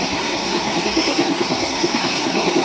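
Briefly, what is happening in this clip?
Horizontal band sawmill running with a steady, even hum from its motor and band blade.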